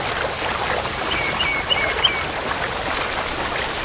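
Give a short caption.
Steady rushing of sea water.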